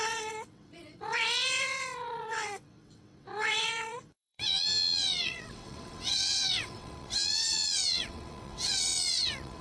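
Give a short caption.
Domestic cat meowing repeatedly: a string of some twenty separate meows, each rising and falling in pitch. Several recordings are spliced one after another.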